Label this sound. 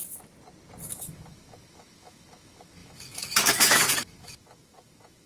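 food chopper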